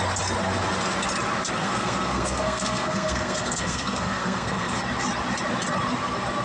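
Steady engine and tyre-on-road noise heard from inside a vehicle's cabin while it cruises along an expressway, with faint scattered ticks.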